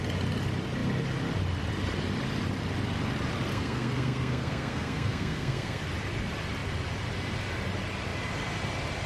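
Steady rumble of a taxiing Airbus A321's jet engines, with a thin whine that rises slightly in pitch near the end.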